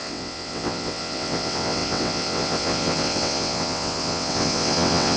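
Rushing wind and road noise from a Suzuki V-Strom motorcycle on the move, growing steadily louder, with a crackle running through it from about half a second in.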